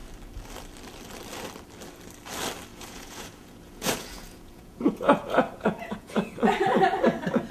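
A few soft rustles, then, from about halfway in, a man laughing in a quick run of short bursts, several a second.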